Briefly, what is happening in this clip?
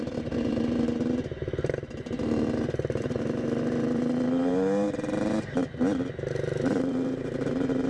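Yamaha YZ85 two-stroke dirt bike engine revving up and down through the gears on the move.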